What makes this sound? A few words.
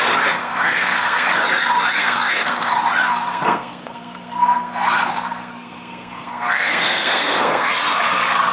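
RC car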